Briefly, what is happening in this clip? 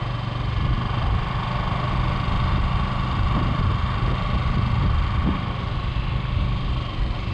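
Motorcycle engine running steadily while the bike is ridden along a dirt road.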